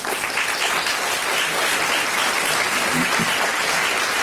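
Studio audience applauding, the clapping swelling in at the start and holding steady.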